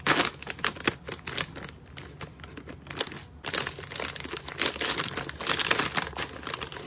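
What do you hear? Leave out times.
Foil-lined plastic bag of Calbee Frugra granola crinkling loudly as it is handled and opened, in irregular bursts of crackle.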